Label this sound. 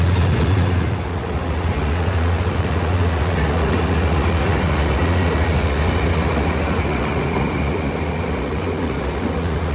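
diesel locomotive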